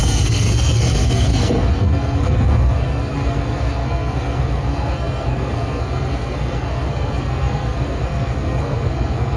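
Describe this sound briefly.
Diesel railcar KiHa 3710 running along the line: a steady low engine and wheel rumble.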